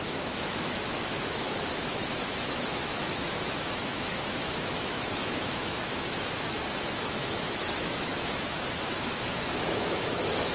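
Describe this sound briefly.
A steady, high-pitched insect chorus trilling without pause, with a few soft clicks and rustles scattered through it.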